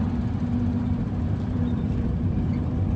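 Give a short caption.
Heavy diesel engines running steadily: a silage truck moving slowly past close by.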